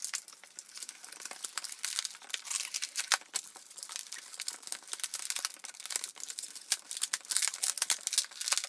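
A thin 160 latex twisting balloon being twisted and squeezed by hand, giving a dense, irregular run of rubbery rubbing and crinkling noises.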